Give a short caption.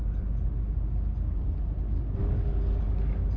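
Wind buffeting the microphone, giving a steady low rumble that rises and falls unevenly.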